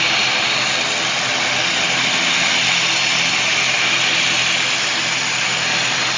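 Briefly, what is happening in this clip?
Twin-turboprop airliner's engines and propellers running steadily as the plane taxis: a loud, even drone with a low hum and a hissing whine above it.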